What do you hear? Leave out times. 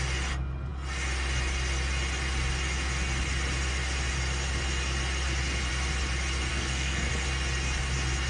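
Heavy recovery truck's diesel engine running steadily, driving the hydraulic crane as it lifts an overturned semi-trailer.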